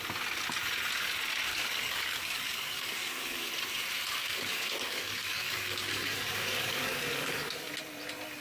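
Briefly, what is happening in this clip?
Model trains running around the layout: a steady hiss of wheels and motors on the track, with many small clicks. The sound dips briefly a few times.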